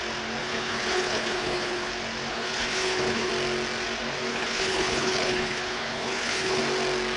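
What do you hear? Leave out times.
Monster truck's supercharged V8 engine held at high revs through a donut.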